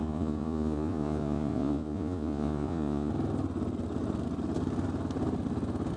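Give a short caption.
Honda TRX350 FourTrax ATV engine running under load.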